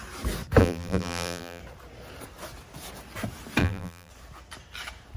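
A few sharp clunks and knocks from the rear seatback latch and folding seatbacks of a 2015 Honda Civic sedan being released from the trunk, with rustling handling noise in between. The knocks cluster around the first second, and another comes near four seconds.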